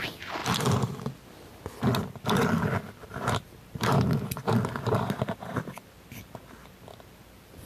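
A die-cast Hot Wheels car being handled and turned around on a cloth mat: irregular scraping and rustling with a few small clicks for about six seconds, then quieter.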